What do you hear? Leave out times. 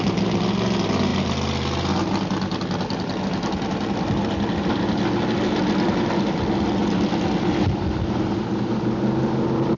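Supercharged drag-racing engines running and revving, their pitch stepping up and down.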